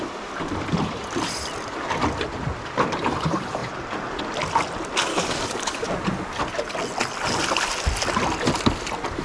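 Water lapping and slapping against the hull of a small aluminium boat, with wind on the microphone and scattered light knocks.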